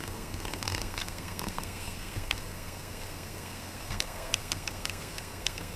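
A cat shifting its legs on carpet, heard as faint, scattered light clicks and rustles. There is a short cluster about a second in and a run of them from about halfway.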